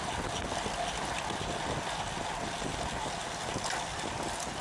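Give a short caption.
Road bike riding in a group on asphalt: steady tyre and road noise heard through a camera mounted on the bike, with scattered short clicks.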